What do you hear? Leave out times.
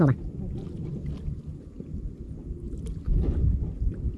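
Inflatable boat out on open water.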